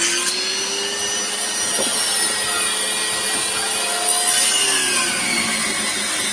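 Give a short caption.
Table saw cutting tenon cheeks in a board held upright against the blade.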